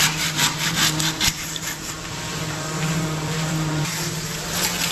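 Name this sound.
power tools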